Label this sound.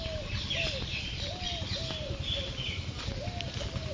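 dove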